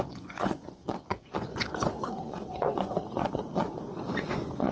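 Close-up sounds of a man chewing a mouthful of crunchy food: irregular crunches and wet mouth smacks.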